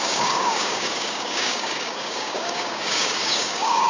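Rhesus macaques giving short, arching coo calls: three in all, about half a second in, near the middle and near the end, over steady background noise.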